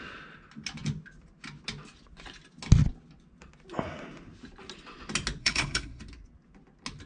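Hand tools and small hardware being handled: scattered sharp clicks and light taps in irregular clusters, with one duller knock about three seconds in.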